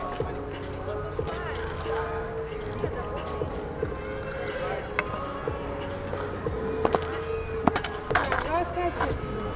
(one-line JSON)
{"title": "Bellevue Park, Bindermichl Tunnel, Linz - scooter and skater area", "date": "2020-09-08 17:20:00", "description": "kids and youngsters practising with scooters\n(Sony PCM D50)", "latitude": "48.27", "longitude": "14.30", "altitude": "277", "timezone": "Europe/Vienna"}